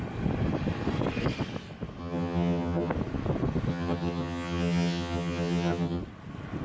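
Wind buffeting the microphone of a phone carried on a moving bicycle, with road rumble. The gusting is steady and uneven and eases about six seconds in.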